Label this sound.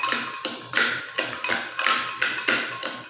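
blender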